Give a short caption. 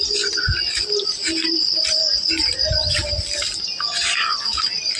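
Insects trilling steadily in a continuous high-pitched drone, with scattered faint clicks and low bumps.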